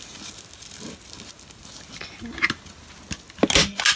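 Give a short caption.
Arrow TT21 manual staple gun firing staples through fabric into a wooden board: sharp snaps in small groups of two to four.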